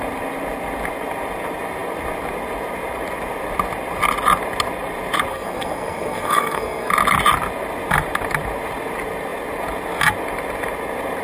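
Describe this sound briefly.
A crab clicking and scraping its legs and claws against the crab trap's frame and the camera housing, in irregular bursts of sharp ticks, over a steady underwater hum and hiss.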